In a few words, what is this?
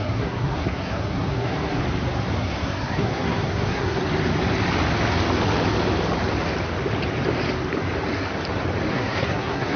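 floodwater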